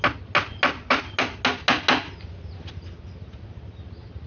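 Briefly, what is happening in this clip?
Claw hammer driving 2-inch nails into meranti boat timber: quick runs of sharp strikes.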